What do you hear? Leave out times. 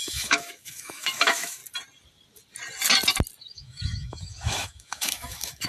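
Dry crackling rustles coming in short bursts, several times, with two sharp clicks.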